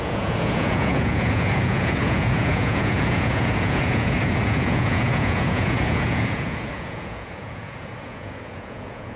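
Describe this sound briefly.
Two Tokaido Shinkansen Nozomi bullet trains passing through the station at high speed, one after the other.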